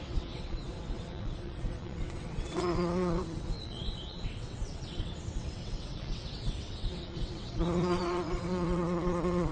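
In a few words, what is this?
bee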